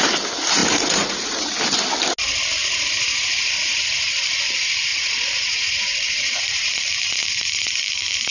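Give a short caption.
A few rustles and knocks of handling in the garden.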